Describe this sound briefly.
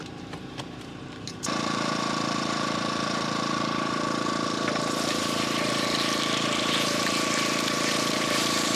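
A few clicks.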